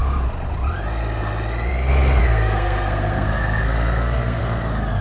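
Motorcycle engine running steadily, then revving up as it pulls away about half a second in, its pitch climbing for a second or two before holding steady. It cuts off suddenly at the end.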